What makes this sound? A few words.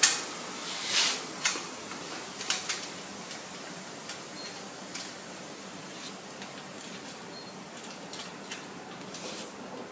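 compressor wheel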